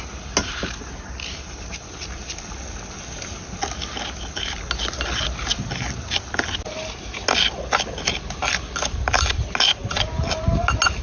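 Small wooden spoon scraping and tapping against a clay bowl as dry ground spices are stirred together: a run of short scratchy clicks that gets busier toward the end, with one sharp tap near the end.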